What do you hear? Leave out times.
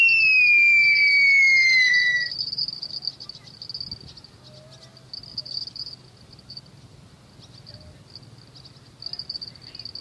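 Insects buzzing steadily in a high chorus.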